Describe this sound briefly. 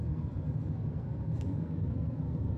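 A moving car heard from inside the cabin: a steady low rumble of tyre and wind noise while driving.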